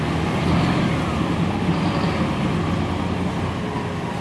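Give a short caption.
Cummins ISL9 inline-six diesel engine of a NABI 40-SFW transit bus, heard from on board.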